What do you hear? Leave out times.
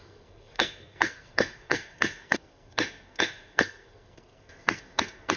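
Small axe chopping into a short, upright piece of wood on a log, hewing it thinner with chips flying.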